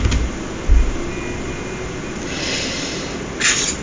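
A person's short, sharp sniff near the end, after two dull low thumps in the first second or so.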